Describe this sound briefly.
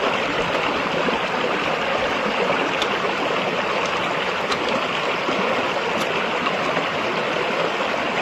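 Steady rushing noise of running water, with a few faint clicks over it.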